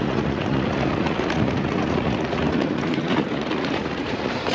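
Hard-shell suitcase wheels rolling over rough asphalt and a painted crossing, a steady grainy rumble with a few light clicks.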